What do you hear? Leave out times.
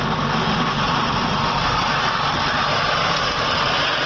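Bobcat skid steer's engine running steadily while the machine plows snow with a front-mounted blade.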